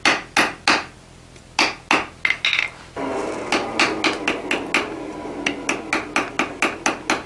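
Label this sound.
hammer on anvil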